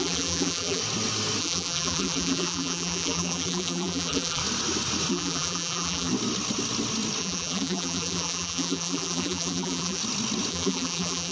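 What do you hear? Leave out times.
1977 Suzuki DT9.9 two-stroke outboard motor running on fresh fuel lines, its engine speed rising and falling a few times as the throttle is worked.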